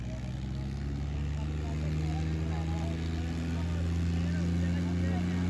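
Al-Ghazi 480 diesel tractor engines running hard under heavy load in a tractor tug-of-war, a steady drone that grows louder and slightly higher about one and a half seconds in. Scattered crowd shouts sound over it.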